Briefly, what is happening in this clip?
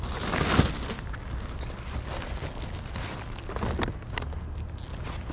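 Plastic bags and packaging crinkling and rustling, with scattered short knocks and clicks, as bagged potatoes and other discarded food are picked through in a dumpster.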